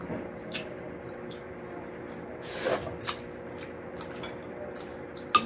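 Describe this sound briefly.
Close-up mouth sounds of eating with the hand: chewing and lip smacks on rice and fish, heard as scattered short clicks and wet noises.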